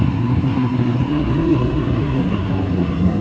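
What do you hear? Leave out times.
Sydney Trains Waratah double-deck electric train at the platform.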